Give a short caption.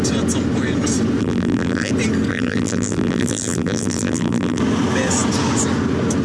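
Steady in-cabin engine and road drone of a turbocharged flat-four Subaru WRX STi wagon cruising at an even engine speed, with no revving.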